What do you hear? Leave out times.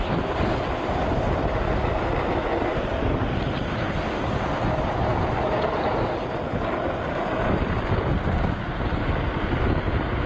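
Steady rush of wind buffeting a GoPro microphone on a drift trike speeding downhill, mixed with the hiss of its wheels sliding on wet asphalt.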